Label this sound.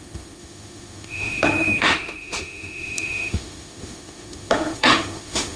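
tools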